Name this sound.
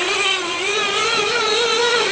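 RC nitro engine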